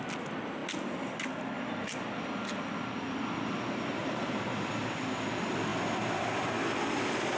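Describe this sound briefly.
A vehicle passing by.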